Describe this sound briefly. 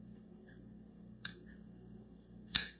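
Bestech Thorn flipper folding knife worked open by its flipper tab and closed again.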